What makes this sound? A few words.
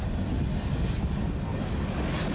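freight train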